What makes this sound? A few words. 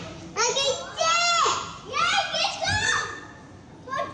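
child voice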